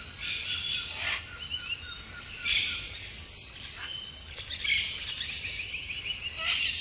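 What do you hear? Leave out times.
Rainforest ambience: many birds calling and chirping over a steady high insect drone.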